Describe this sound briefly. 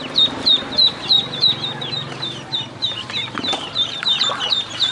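Ducklings peeping.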